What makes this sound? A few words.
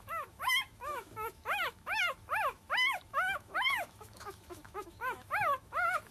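puppy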